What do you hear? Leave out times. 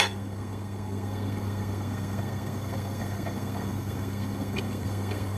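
A steady low electric hum.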